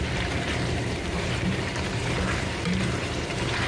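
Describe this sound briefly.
Bowtie pasta in red sauce sizzling in a hot stainless steel skillet while a slotted spoon stirs it.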